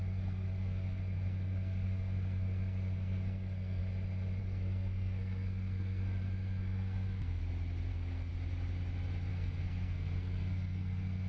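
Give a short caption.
Light aircraft engine running steadily in flight, heard from on board.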